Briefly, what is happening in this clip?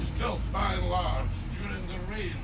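A man's voice in snatches of speech over the steady low rumble of a moving double-decker tour bus.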